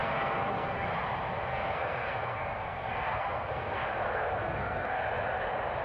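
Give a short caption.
Airbus A350-900's two Rolls-Royce Trent XWB turbofans running loud and steady as the airliner rolls along the runway: a broad jet rumble with a faint steady whine on top.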